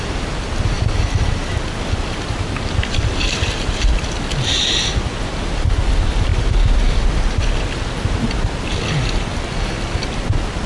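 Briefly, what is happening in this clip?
Water moving around a fishing kayak, with a steady low rumble and a few light knocks.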